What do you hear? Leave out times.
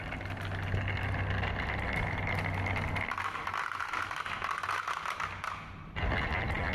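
Many marbles rolling and clattering down carved wooden zigzag marble-run tracks: a continuous rattle of rapid small clicks as they knock against the wooden walls and each other. The sound changes abruptly a few times.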